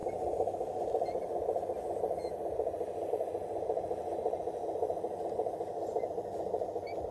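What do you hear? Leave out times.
A small electric RC truck's motor and gearbox whirring steadily with a rattling edge as the model drives along.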